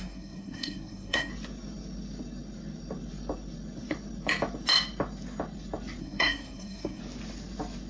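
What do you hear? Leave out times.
Kitchenware clinking and knocking: about a dozen irregular knocks of utensils against dishes, some ringing briefly.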